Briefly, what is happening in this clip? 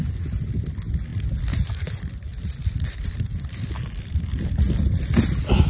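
Hands digging in loose soil and pulling up a winter radish: crackly rustling of its stiff leaves, which sound almost like plastic, with scraping of dirt and irregular low thumps.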